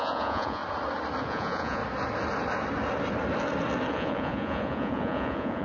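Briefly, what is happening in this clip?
Airplane engine noise overhead, a steady rush, with wind buffeting the microphone.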